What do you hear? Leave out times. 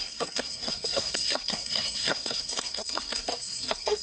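Kitchen knife chopping vegetables on a wooden cutting board.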